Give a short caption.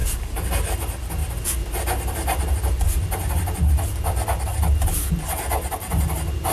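Fountain pen nib scratching across a Rhodia paper pad in quick, irregular strokes of cursive handwriting, over a low steady hum.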